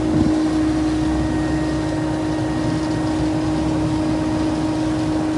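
Pool equipment running steadily: a variable-speed pool pump and heat pump giving a constant hum with a steady whine.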